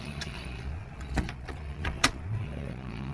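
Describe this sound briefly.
Fiberglass floor-storage hatch lid being lowered shut on a boat deck, giving a few sharp knocks and clicks over a steady low hum.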